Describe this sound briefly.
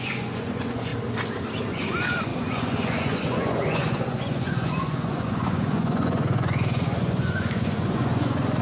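Outdoor ambience with scattered short, high-pitched animal chirps and squeaks.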